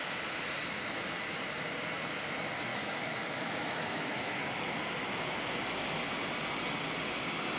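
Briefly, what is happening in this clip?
Airbus A320neo jet engines running with a steady low hum.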